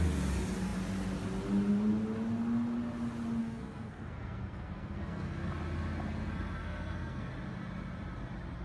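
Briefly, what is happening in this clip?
Car engine and exhaust revving and accelerating on a city street, its pitch rising and falling several times.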